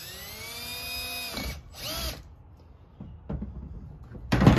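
Cordless drill running: its motor whines up in pitch, holds for about a second and a half, then winds down, followed by a second short burst. A brief loud noise comes near the end.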